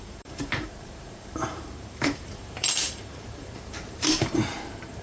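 Metal parts of a pneumatic air cylinder clicking and clinking as it is taken apart by hand: a few light clicks, then a louder ringing metallic clink about two and a half seconds in and another sharp knock about a second and a half later.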